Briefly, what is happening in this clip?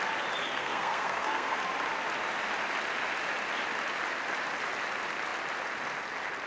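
A large audience applauding steadily, with scattered voices calling out over the clapping.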